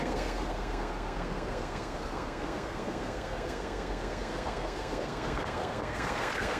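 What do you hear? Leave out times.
Steady rush of a swift river running high over rapids.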